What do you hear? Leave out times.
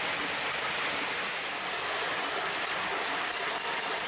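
Many glass marbles rolling and clicking against each other and along the wooden tracks of a large marble machine, a steady, dense clatter.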